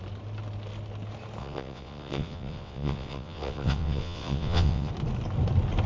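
Inside a Tesla Model X cabin: scattered sharp ticks of rain hitting the glass roof over a low hum, with road and tyre rumble growing in the second half as the car gets moving.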